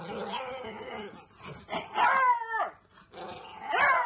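Beagle puppy baying: a long, rough, growly call, then two loud drawn-out howling bays that drop in pitch, about two and four seconds in.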